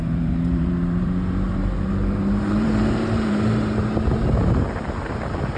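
Cummins inline-six diesel in a Ford Excursion accelerating, heard from inside the cab: the engine note climbs steadily for about four and a half seconds, then falls away into wind and road noise near the end.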